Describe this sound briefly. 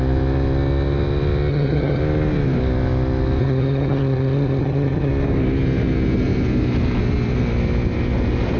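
Suzuki Raider 150 Fi single-cylinder motorcycle engine under hard acceleration.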